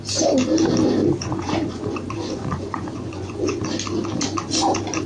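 Wooden craft stick stirring sticky slime in a plastic bowl: a quiet, irregular run of small wet clicks and squelches, with a sharper knock against the bowl near the end.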